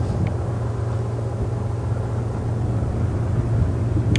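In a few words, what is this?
diesel locomotive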